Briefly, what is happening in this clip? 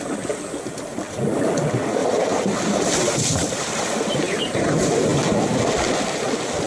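Wind rumbling on the microphone over splashing water as African elephants wade and spray themselves in a waterhole.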